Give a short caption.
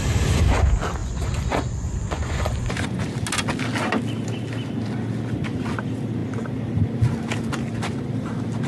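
Dry pine-needle tinder crackling and rustling in the hands as a glowing char-cloth ember is worked into it.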